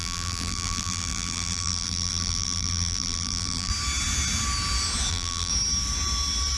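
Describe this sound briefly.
Zipline trolley's pulley wheels running fast along the steel cable, a steady high whine, over heavy wind rumble on the microphone.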